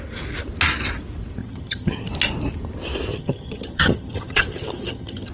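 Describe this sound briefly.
Close-up eating of instant noodles with a metal fork. The fork clinks and scrapes on the plate, and there are slurps and chewing in between.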